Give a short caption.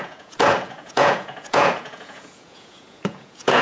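Mahogany chair frame being knocked.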